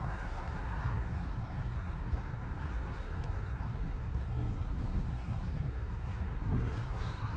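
Steady wind buffeting the microphone, a continuous low rumble with a hiss above it.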